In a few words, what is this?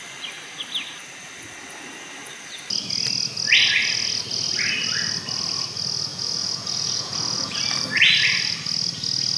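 birds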